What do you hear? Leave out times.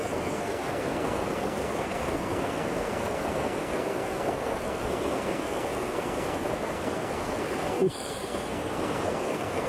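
River water rushing steadily over a mountain stream's riffles, with faint high twittering now and then and a single short knock late on.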